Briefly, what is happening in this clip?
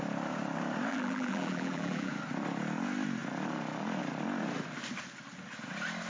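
Trail motorcycle engines revving hard, the revs rising and falling.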